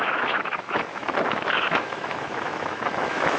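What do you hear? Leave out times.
Wind rushing over the microphone of a camera riding along on a moving scooter.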